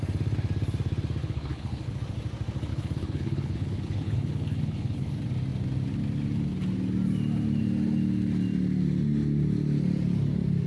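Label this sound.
vehicle engine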